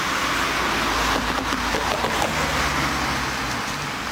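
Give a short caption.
Road traffic: cars passing one after another, each swelling and fading.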